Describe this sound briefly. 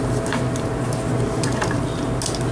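A few light clicks and taps of small plastic action-figure parts being handled and fitted together, over a faint steady hum.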